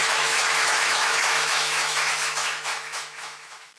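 Audience applauding, fading out to nothing near the end, with a low steady hum beneath.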